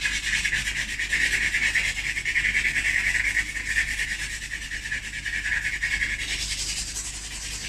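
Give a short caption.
Charcoal and pastel sticks scratching across a stretched canvas in rapid hatching strokes: a continuous dry, rasping scratch that swells louder and fades back several times.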